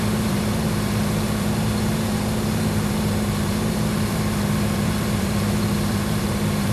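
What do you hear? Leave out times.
A steady, unchanging mechanical hum with a strong low note and overtones: an engine or motors running at constant speed.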